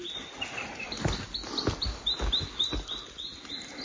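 A small songbird, faint, singing a long run of short, high, down-slurred notes, about four or five a second, that climbs a little in pitch near the end. A few soft thumps sound underneath.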